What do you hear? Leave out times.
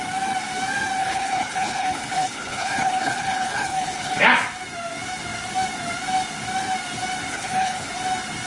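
Road bike tyres spinning on a set of cycling rollers, giving a steady whine from the roller drums.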